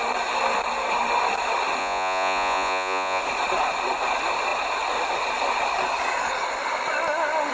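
Tecsun PL-310 portable receiver on a weak, fading sporadic-E FM signal in the OIRT band: mostly hiss, with only faint traces of the broadcast left. About five and a half seconds in, a short burst of noise comes as the radio is retuned, followed by a wavering tone near the end.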